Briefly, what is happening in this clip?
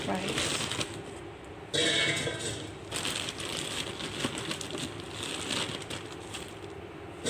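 Plastic bag of frozen french fries crinkling and rustling as it is handled and the fries are shaken out into a fryer basket.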